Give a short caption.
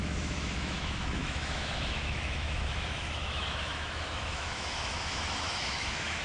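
A low, steady engine drone that slowly fades over the stretch, like a motor passing by and moving away.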